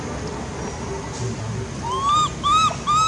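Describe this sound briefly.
Macaque coo calls.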